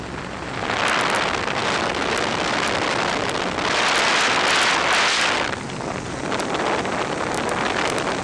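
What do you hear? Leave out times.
Wind rushing over the microphone in the open cockpit of a 1942 Boeing Stearman biplane in aerobatic flight, with the engine running underneath.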